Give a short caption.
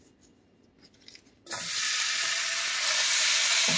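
Cubed raw chicken breast hitting a preheated skillet of olive oil.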